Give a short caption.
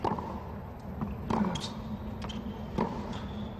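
Tennis rally on a hard court.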